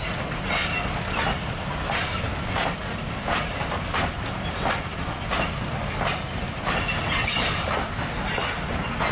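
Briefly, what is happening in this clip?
Goods train of covered wagons rolling past close by: a heavy rumble with wheels clacking over rail joints in a steady rhythm.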